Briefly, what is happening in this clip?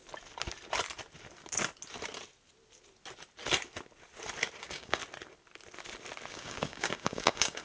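A clear plastic pouch crinkling and crackling as gloved hands turn it over, with frequent sharp clicks from the small items packed inside, picked up close to the microphone.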